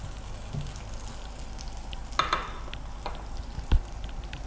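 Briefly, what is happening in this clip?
Sliced shallots and garlic sizzling and crackling in hot oil in a wok as they are stirred with a silicone spatula.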